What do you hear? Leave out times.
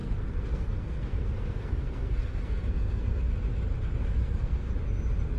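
Double-stack container freight train rolling steadily across a railway overpass: continuous loud wheel-and-rail noise of the passing cars, strongest in the low end.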